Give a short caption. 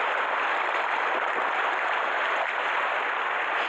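Sea waves washing and splashing against a rocky shore: a steady rush of surf.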